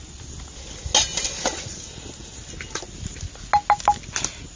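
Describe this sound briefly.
Wooden pestle knocking and scraping in a stone mortar as chili sauce is pounded: irregular sharp knocks.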